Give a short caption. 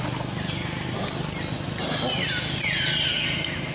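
A monkey squealing.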